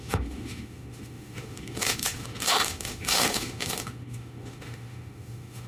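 A trading-card pack wrapper torn open and crinkled: a light tap near the start, then a run of quick tearing rips about two seconds in, the two loudest close together.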